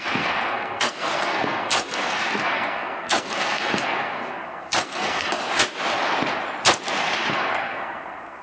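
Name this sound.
rifle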